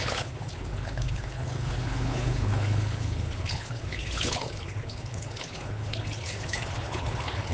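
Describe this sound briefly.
Kitchen tap running into a stainless steel sink while a clear tumbler is scrubbed with a sponge and rinsed under the stream, with a few light knocks.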